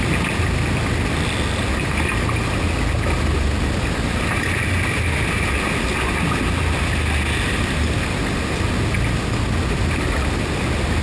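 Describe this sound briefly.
Muffled underwater sound picked up through a GoPro's waterproof housing on a jig: a low steady rumble with faint hiss and a few faint ticks.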